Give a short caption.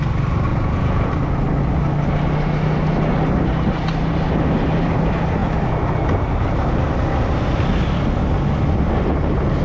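Yamaha MT-15's single-cylinder engine running steadily at cruising speed under a rush of wind noise, heard from the rider's seat.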